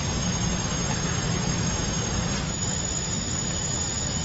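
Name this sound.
insect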